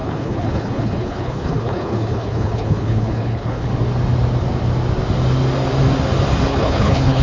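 Steady low rumble of distant vehicles with a low hum, slowly growing louder toward the end.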